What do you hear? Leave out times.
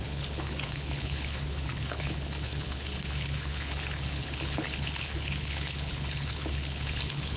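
Dried anchovies (dilis) frying in hot oil in a pan.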